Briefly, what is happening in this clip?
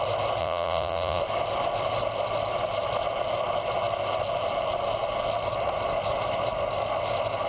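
Steady rush of wind and tyre noise from a bicycle rolling along a paved path, picked up by a handlebar-mounted camera.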